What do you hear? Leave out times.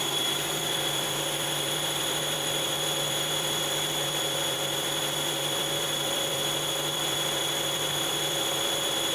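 Mazak CNC lathe cutting under program control: a steady machine hum and a high spindle-drive whine over the hiss of coolant spray, unchanging throughout.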